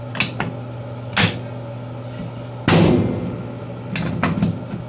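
Steel AK-47 bolt carrier and receiver clicking as the carrier is fitted back onto the receiver rails, bolt ears dropping into the receiver cutouts. One loud metallic clank about three seconds in rings briefly, with lighter clicks before and after.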